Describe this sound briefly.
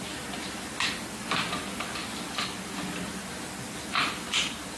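Kitchen handling noise: a scattering of sharp taps and clacks of utensils and apple pieces on a countertop or cutting board.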